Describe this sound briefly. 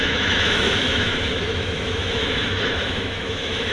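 Wind rushing over the camera microphone and urethane longboard wheels rolling on asphalt at speed down a steep road, a steady roar that slowly fades in the last part.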